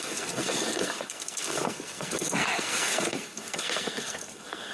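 Car keys jingling and clicking as the key is worked into the ignition, with scattered irregular knocks and rustles; no engine running yet.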